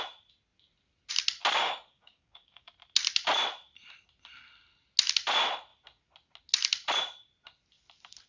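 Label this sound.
rifle trigger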